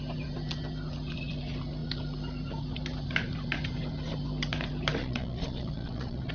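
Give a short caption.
Metal spoon and fork clicking and scraping against plastic plates.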